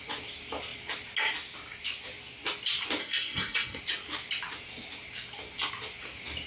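Close-up eating sounds of two people eating ripe apricots: wet chewing, lip smacking and small mouth clicks, with one sharp click about one and a half seconds in.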